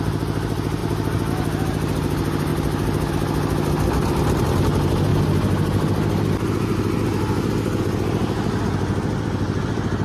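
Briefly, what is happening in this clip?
Diesel generator set's engine running steadily with a fast, even chugging.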